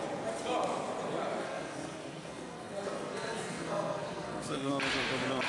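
Men's voices calling out and talking while two fighters grapple, with a louder rush of noise about four and a half seconds in.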